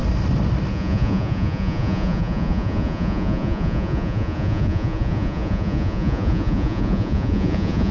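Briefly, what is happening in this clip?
Steady wind rumble buffeting the microphone of a camera moving along an open road.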